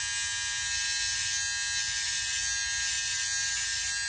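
Electric hair trimmer running with a steady, even hum, held against the back of a man's neck to shave the lower hairline.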